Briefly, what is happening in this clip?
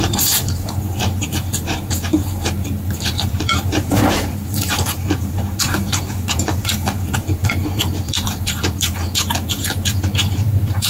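Close-up mukbang eating sounds: quiet chewing of noodles and raw bitter gourd.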